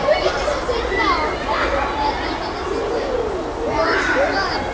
Court-St.-Étienne, Belgique - Steiner school
Sounds of the Steiner school. Children are playing, quite far, in the woods.
Court-St.-Étienne, Belgium, 18 September 2015, 13:30